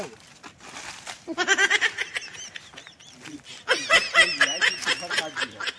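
Footsteps crunching on dry fallen leaves, under faint high-pitched chatter in two spells.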